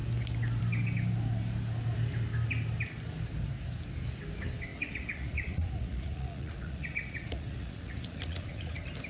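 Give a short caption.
Scattered sharp clicks and taps of a spinning reel's metal parts being handled and fitted together during reassembly.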